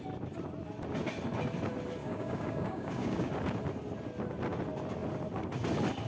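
A moving passenger train's wheels running on the rails, a steady rumble and clatter heard from an open coach door.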